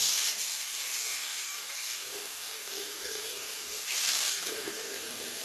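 Cold tap water running in a steady stream onto a tiled floor and down a floor drain, flushing chemical drain opener and boiling water through the pipes. The rush is briefly louder a little after three and a half seconds in.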